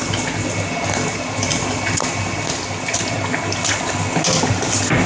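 A spoon stirring cooking red lentils in a stainless-steel saucepan: soft wet squishing, with scattered clicks and knocks of the spoon against the pan, the sharpest about two seconds in and near the end.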